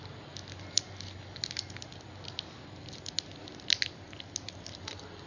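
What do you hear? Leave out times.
A small plastic snack wrapper being handled and picked open in the fingers, giving irregular sharp crinkles and crackles over a faint low hum.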